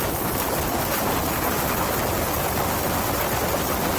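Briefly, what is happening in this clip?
Open-cockpit biplane in flight: a 1940 Waco UPF-7's seven-cylinder radial engine and propeller droning steadily under loud wind rush.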